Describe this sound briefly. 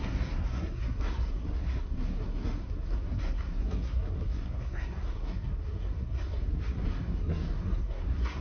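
Freight train running, heard from aboard one of its cars: a steady, loud low rumble and rattle, with wheels clicking irregularly over rail joints.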